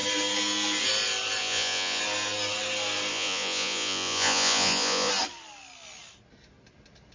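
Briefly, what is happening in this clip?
Power cutting tool cutting through a 3rd-gen Toyota 4Runner's rear body sheet metal along a marked line.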